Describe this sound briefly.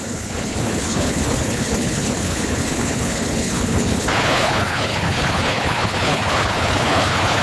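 Waterfall on the Cauvery River in flood: a loud, steady rush of water. Its level and tone change abruptly several times as the footage cuts between views.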